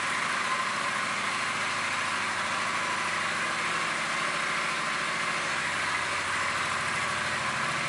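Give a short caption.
Honda Shadow 750 Phantom's V-twin engine idling steadily, loud and close.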